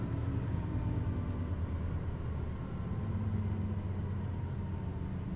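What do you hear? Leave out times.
Diesel engine of a 2002 Mitsubishi Fuso Aerostar KL-MP35JM city bus, heard from on board: engine note falling in pitch as the bus slows.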